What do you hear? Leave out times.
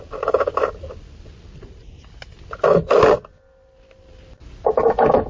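Hand work on a car's radiator plumbing: irregular clusters of short knocks and clicks as parts are handled, broken by gaps of silence.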